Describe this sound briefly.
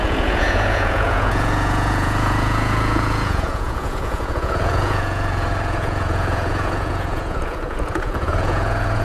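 Motorcycle engine running while riding on a rough gravel road, picked up from the handlebars with wind rushing over the microphone.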